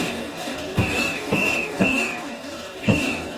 Soundscapes > Other
surva dancing woman talking
Stereo field recording from the famous Surva folk festival in Pernik, Bulgaria. Captures the rhythmic sounds of Survakari (masked dancers) performing a traditional Bulgarian horo dance. The recording features jingling bells, footsteps, crowd ambience, and the deep, resonant beat of the tupan (a large traditional bass drum). A vibrant and energetic example of Bulgaria’s intangible cultural heritage. A woman talking in the end.
traditional, pernik, tupans, bulgarian, dance, bells, folk, horo